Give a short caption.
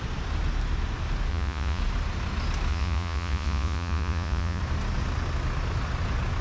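Road traffic on a busy city street: cars and trucks passing, a steady low rumble.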